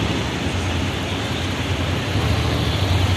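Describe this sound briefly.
Steady town-street traffic noise: a low rumble of passing vehicles.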